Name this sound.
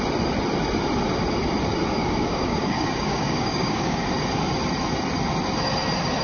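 jet engine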